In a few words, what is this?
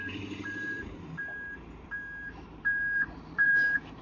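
reversing alarm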